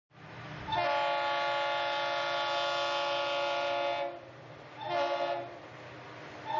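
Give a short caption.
CSX diesel freight locomotive's multi-note air horn sounding long, short, long over the rumble of the approaching train: the closing part of the grade-crossing signal. The last blast sags slightly in pitch as the train nears.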